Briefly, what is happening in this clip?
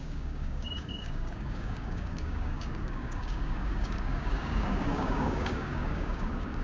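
City street traffic on a wet road.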